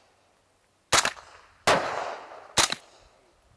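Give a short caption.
AR-15-style rifle fired semi-automatically: about a dozen irregularly spaced gunshots, some in quick pairs, each cracking sharply and trailing off in an echo.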